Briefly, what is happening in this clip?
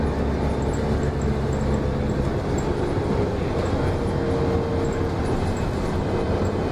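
Interior noise of a 30-foot 2004 Gillig Low Floor transit bus under way: engine hum and road noise.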